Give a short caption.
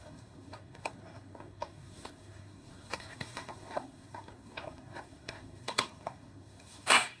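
Irregular clinks, taps and scrapes of a utensil against a stainless steel mixing bowl as ground shrimp paste is scraped out and worked in it.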